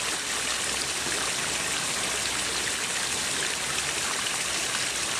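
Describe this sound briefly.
Water jets pouring from stone dragon-head spouts and splashing steadily into a pond, a continuous even splashing.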